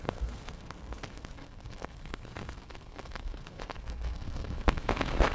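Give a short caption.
Vinyl surface noise from a 45 rpm single's run-out groove.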